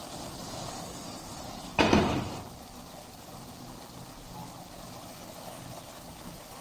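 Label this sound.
boiling pot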